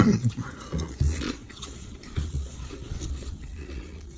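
A person chewing and biting into barbecued chicken, with small irregular mouth clicks and smacks, after a short vocal sound right at the start.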